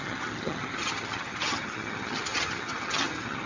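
Steady hiss of water running from a tap that drives a water-jet vacuum aspirator. A few light clicks and knocks of glassware and foil being handled on the bench come and go over it.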